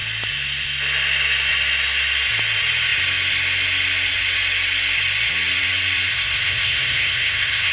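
Air-powered vacuum brake bleeder hissing steadily with its button held down, drawing brake fluid and air out through the opened bleeder screw of a front brake caliper.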